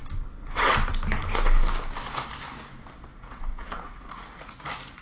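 Crinkling and rustling of trading-card packaging being opened and handled, a cardboard box and foil pack wrapper, in irregular bursts that are busiest in the first half.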